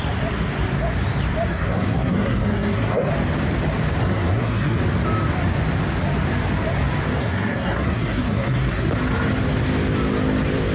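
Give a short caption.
Crickets chirring in a continuous, steady high-pitched trill, with a faint low murmur of distant activity underneath.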